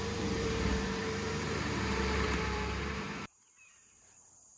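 An engine running steadily, with a held tone over a low hum, cuts off abruptly about three and a half seconds in. Faint, high insect chirring is left.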